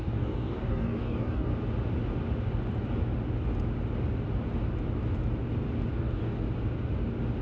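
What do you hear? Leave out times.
Road and engine noise inside a car's cabin while driving on a highway: a steady low rumble.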